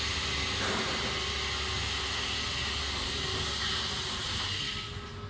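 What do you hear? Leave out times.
DeLaval VMS milking robot's teat-cleaning cup running on a cow's teats: a steady hiss over a low machine hum.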